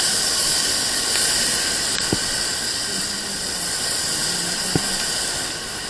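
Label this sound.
tyres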